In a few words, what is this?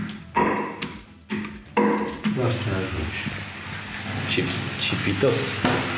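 frying food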